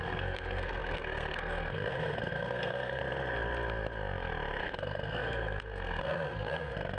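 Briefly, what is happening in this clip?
Beta 300 RR two-stroke enduro motorcycle engine, heard close up from the handlebars, revving up and falling back again and again as the bike is ridden along a dirt track. Frequent clicks and rattles sound over the engine.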